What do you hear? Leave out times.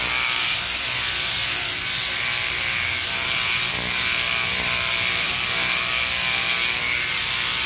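Sheep-shearing machine handpiece on its jointed drive shaft, running steadily as it clips the fleece off a sheep.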